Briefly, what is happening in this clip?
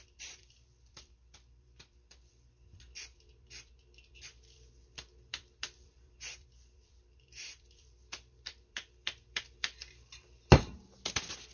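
A run of short, sharp rustling and hissing strokes from gloved hands working paper and spray paint on a spray-paint painting.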